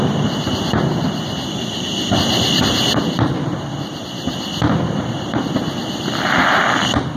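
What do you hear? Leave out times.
Aerial fireworks shells bursting in a display: a long run of sharp bangs at irregular intervals.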